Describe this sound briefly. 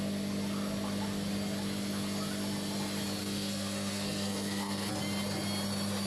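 Amica WA 14680 W front-loading washing machine spinning its drum.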